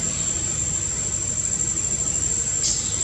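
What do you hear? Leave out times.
Insects in the trees trilling as one steady high-pitched tone, over a low rumble.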